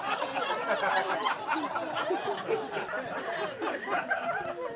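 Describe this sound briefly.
Audience laughing and chuckling.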